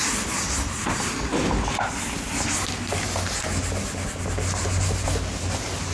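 Handheld eraser wiping a whiteboard: repeated rubbing strokes across the board's surface, with a couple of brief clicks.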